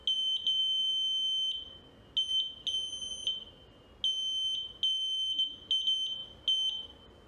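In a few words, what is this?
metal detector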